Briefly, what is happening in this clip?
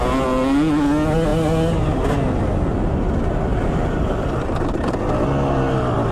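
2005 Kawasaki KX250's single-cylinder two-stroke engine, ridden hard on a motocross track, revving up and down over and over as the throttle is opened and closed.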